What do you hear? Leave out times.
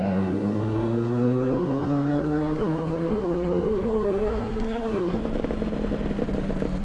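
Motorcycle engine accelerating.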